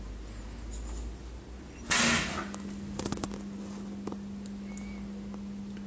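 Siemens W217 level oscillator switched on: a loud click-thump from the power switch about two seconds in, a few lighter clicks after it, then a steady low hum from the running unit.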